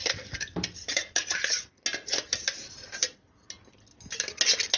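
A metal spoon scraping and clinking against a stainless steel mixer-grinder jar, with knocks of the jar and bowls, as thick rice batter is scraped out; the clatter pauses briefly a little past halfway.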